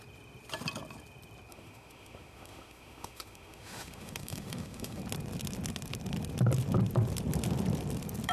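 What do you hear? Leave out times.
Wood campfire crackling and popping.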